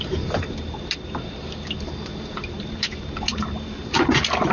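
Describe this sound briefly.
Water lapping and sloshing against a small boat's hull under a low rumble, with scattered sharp clicks and knocks.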